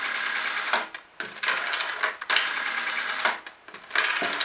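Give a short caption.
Rotary telephone dial being dialled one digit after another.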